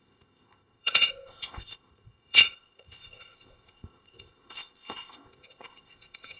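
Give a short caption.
Small steel parts clinking against a glass bowl of paraffin.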